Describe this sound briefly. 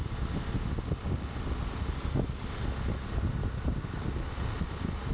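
Wind rushing and buffeting over the microphone of a motorcycle cruising at highway speed, a steady low rumble, with the bike's running noise under it.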